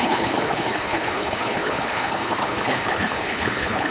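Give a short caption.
Small electric drive of a model operating car wash accessory running steadily as it moves the model car along its track. It makes an even mechanical hum and hiss with faint steady tones and no sudden events.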